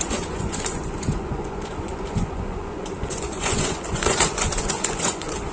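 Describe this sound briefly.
Clear plastic poly bag crinkling and rustling as it is handled and opened.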